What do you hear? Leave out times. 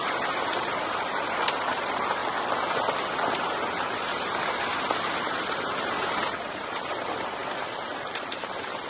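Car tyres rolling over a loose gravel road: a steady crunching hiss with many small stone clicks and pings.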